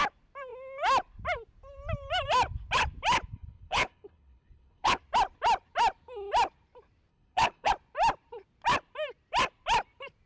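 Sealyham terrier puppy barking in quick runs of short, sharp barks, broken by a few high, wavering whines, as it works a cage baited with artificial fox scent and rabbit skin.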